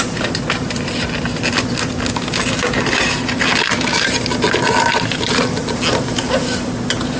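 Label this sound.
foil tape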